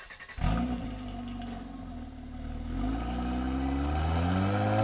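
Mercedes-AMG C 43's 3.0-litre biturbo V6 engine comes in loud about half a second in and holds a steady note. From about three seconds in, its pitch climbs steadily as the revs rise, until it cuts off abruptly at the end.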